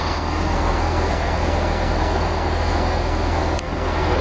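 Class 166 diesel multiple unit with its engines running: a steady low rumble and hum. A single sharp click comes about three and a half seconds in.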